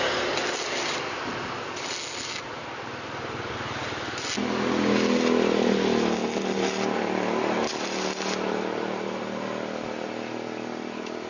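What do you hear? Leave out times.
A power tool working.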